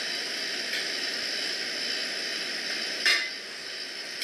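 A single sharp metallic clink about three seconds in, a black gooseneck kettle being set down after pouring, with a lighter click about a second later, over a steady background hiss.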